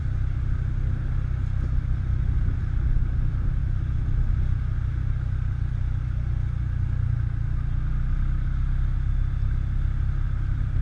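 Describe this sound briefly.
ATV engine running steadily under way.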